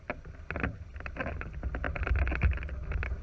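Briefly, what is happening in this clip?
Wind buffeting the microphone over the rush and splash of water along the hulls of a NACRA 5.0 beach catamaran under sail.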